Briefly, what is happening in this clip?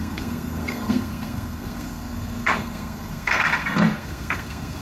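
Clanks and rattles of metal roll cages being handled on a truck's steel liftgate.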